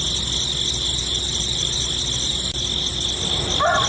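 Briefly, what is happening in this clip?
A tractor engine runs steadily through most of the stretch.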